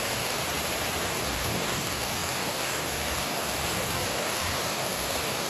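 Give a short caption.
Water pouring down a small rock waterfall into a pool: a steady, even rushing splash.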